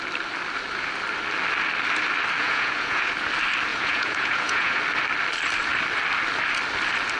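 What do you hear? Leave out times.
Electric bike riding over a dirt forest track: a steady rolling and rushing noise of tyres on the ground, with scattered clicks and rattles.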